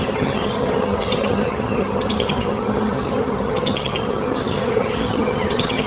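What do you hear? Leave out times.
Honey bees buzzing on a brood frame held over an open nuc, a steady hum, with faint short high chirps repeating in the background.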